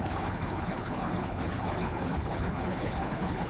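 Steady low background noise, a hum and hiss of the recording room and microphone, with no distinct events.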